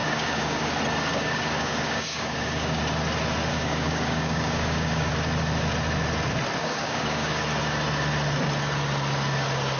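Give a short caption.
A log truck's diesel engine running on the road, over a steady wash of road noise. The engine note falls and rises a few times as the revs change.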